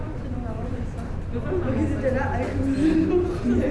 Centre, Ottignies-Louvain-la-Neuve, Belgique - Languages institute
In front of the languages institute (institut des langues vivante), end of a course. Students are discussing.
Ottignies-Louvain-la-Neuve, Belgium, 11 March